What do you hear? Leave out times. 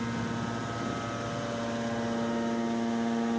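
Hydraulic scrap-car press running, its hydraulic power unit giving a steady hum with a constant whine as the ram lowers the pressing platen.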